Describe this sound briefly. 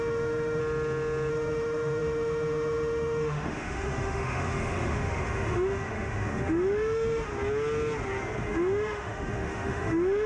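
Polaris two-stroke race snowmobile engine running flat out at a steady high pitch, with the note dropping and climbing back several times as the throttle is eased and reapplied for the corners of the oval.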